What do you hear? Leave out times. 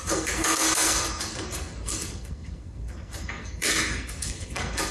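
Small metal parts clicking and rattling against an aluminium 3D-printer frame as a steel T-bracket is fitted with its screws and T-nuts.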